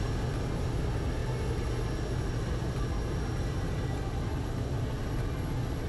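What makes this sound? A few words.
turboprop engine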